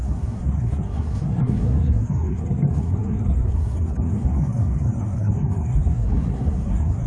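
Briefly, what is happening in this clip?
Steady low rumble of an ITX-Saemaeul electric train running at speed along the track, heard from inside the passenger cabin.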